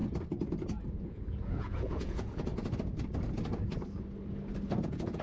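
Boat outboard motor running with a steady low drone and hum, under many sharp clicks and knocks from the fishing gear on deck.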